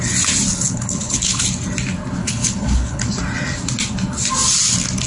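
Small paper sugar sachets being torn open and emptied: several short, crisp rips and rustles, the loudest near the end.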